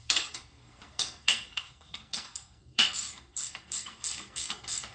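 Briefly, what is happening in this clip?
Hand wrench clinking and clicking against bolts and a steel bracket as the bracket is bolted onto a rear differential.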